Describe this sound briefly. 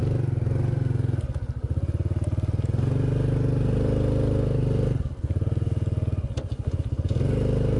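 Honda underbone motorcycle's small single-cylinder engine running as the bike is ridden slowly.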